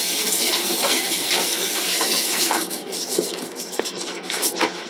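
Tap running into a sink as someone washes their hands, a steady hiss of water that eases after about three seconds, with a few light knocks near the end.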